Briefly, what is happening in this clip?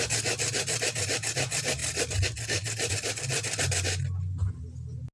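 Galangal root being grated on a metal hand grater.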